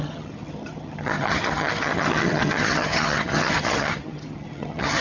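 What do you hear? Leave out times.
Pastry brush swept rapidly back and forth over the crust of a baked naan, spreading melted butter: a dry scratchy brushing that comes in spells with short pauses between them.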